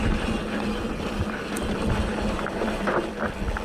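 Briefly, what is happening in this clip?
Mountain bike ride on a dirt trail: wind buffeting the microphone and tyres rumbling over the ground, with scattered clatter from the bike.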